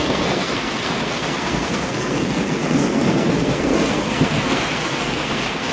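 Thunder rumbling after a lightning flash, swelling to its loudest about three and a half seconds in and then fading, over steady rain.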